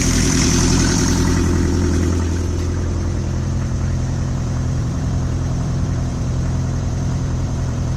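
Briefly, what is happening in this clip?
Land Rover 12J 2.5-litre naturally aspirated four-cylinder diesel idling steadily on its first run after a rebuild.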